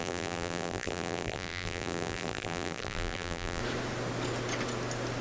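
Small clicks and a brief rustle as metal lock picks are handled in a leather pick wallet, with a louder knock about two and a half seconds in, over a low steady hum.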